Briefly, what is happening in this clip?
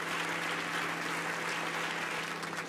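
Studio audience applauding.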